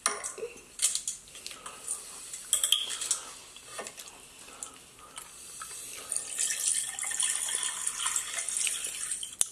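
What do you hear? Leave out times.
Close-miked eating sounds.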